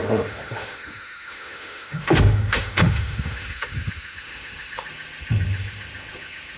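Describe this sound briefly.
Intruder alarm of an abandoned building sounding faintly in the background as a steady, rapidly pulsing high tone, set off by the explorers.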